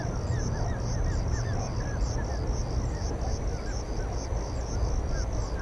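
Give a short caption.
Insects chirping in a steady, high-pitched pulsing trill, with scattered fainter chirping calls lower down.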